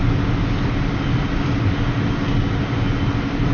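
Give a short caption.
Steady low mechanical hum with a constant droning tone, unchanging throughout; the quiet hand work on the engine does not stand out above it.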